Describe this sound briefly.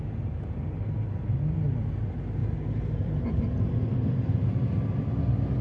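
A car's cabin while driving.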